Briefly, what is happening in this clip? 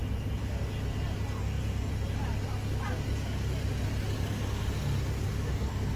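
City street traffic: buses and cars running past with a steady low rumble.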